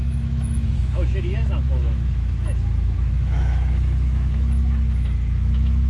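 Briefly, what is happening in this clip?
Jeep Wrangler engine running at low revs while crawling over boulders.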